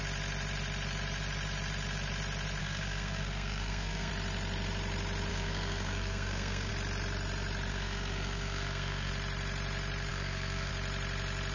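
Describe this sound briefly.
FAWDE 20 kVA generator set's diesel engine running steadily at constant speed.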